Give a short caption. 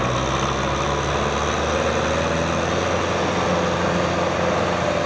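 Kubota M6040SU tractor's diesel engine running steadily under load while its rear rotary tiller churns dry soil, with a steady drone and a rushing, gritty noise from the tiller. The sound shifts abruptly several times.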